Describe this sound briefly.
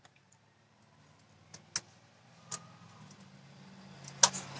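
Scattered metallic clicks and ticks as a lock ring (snap ring) is worked onto the AC compressor clutch with pliers.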